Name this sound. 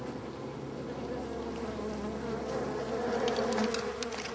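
honeybees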